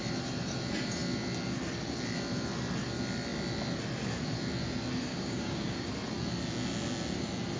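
Corded electric pet grooming clippers running steadily as they trim a dog's coat, a continuous buzzing with a thin high whine.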